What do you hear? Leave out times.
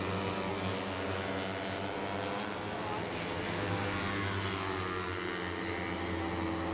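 Several open-piped underbone racing motorcycles, Suzuki Raiders and Yamaha Snipers, running hard around the circuit: a loud, continuous engine din whose pitch climbs and falls as the bikes rev, shift and pass.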